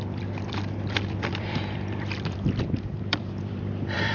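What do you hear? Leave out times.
A small boat motor runs with a steady hum while small waves slap and click against an inflatable boat's hull.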